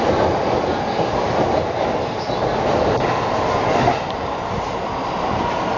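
E233-1000 series electric train pulling out of the station and running past close by on the rails. The noise eases a little about four seconds in as the last car goes by.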